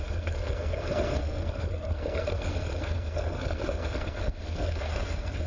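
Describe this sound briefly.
Steady rush of water past an underwater camera, under a constant low drone.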